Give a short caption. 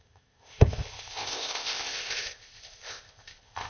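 Packaging being crinkled and torn open in irregular bursts of rustling.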